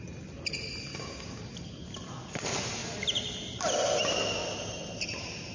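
Badminton rally: rackets striking a shuttlecock several times, about a second or so apart, with short high squeaks of players' shoes on the court mat between the hits.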